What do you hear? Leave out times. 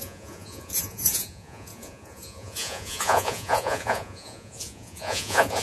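Stone grinding on stone: a hand-held grinding stone rubbed back and forth over a flat stone slab (sil-batta) to grind wet spice paste, in repeated bouts of quick rasping strokes with short pauses between.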